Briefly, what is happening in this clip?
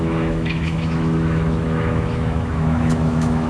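An engine or motor running steadily with a low, even hum, shifting slightly in pitch now and then.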